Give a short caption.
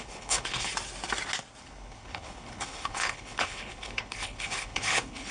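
Hands handling and tearing a sheet of patterned scrapbook paper: an irregular run of short rustles and rips of paper against a cutting mat.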